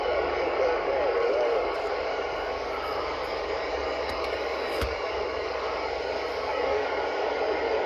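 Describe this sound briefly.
CB radio receiving on AM, its speaker giving out steady skip static with faint, unintelligible distant voices mixed in, swelling and sinking a little at times.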